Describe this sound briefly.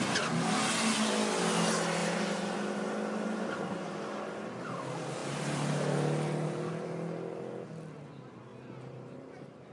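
Two Renault 5 GT Turbo cars with turbocharged four-cylinder engines driving close past one after the other.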